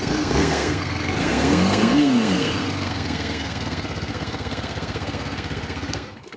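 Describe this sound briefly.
TVS Apache RR 310's single-cylinder engine idling just after start-up, blipped up and down by the throttle in two runs of about half a dozen quick revs, with steady idle in between. It is not especially loud through the stock exhaust.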